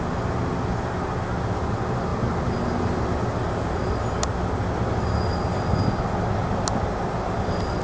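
Hi-rail utility truck running along the railroad track on its rail guide wheels toward the listener: a steady low rumble of engine and wheels. Two short sharp clicks sound, about halfway through and again later.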